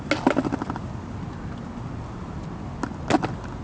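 Birdhouse Tony Hawk Mini skateboard clattering under a rider's feet: a quick run of clicks and knocks about a third of a second in, and another short cluster near three seconds.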